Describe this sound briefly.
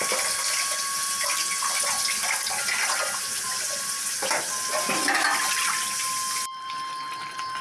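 Tap water running and splashing as food is rinsed by hand in a plastic basin and colander, with knocks and splashes from the handling.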